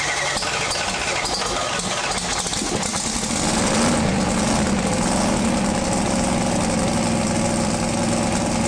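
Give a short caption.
Twin-turbocharged pro mod drag-racing engine idling steadily while it is warmed up to temperature.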